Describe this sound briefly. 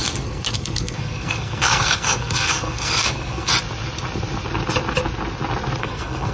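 Water at a rolling boil in a stainless-steel saucepan.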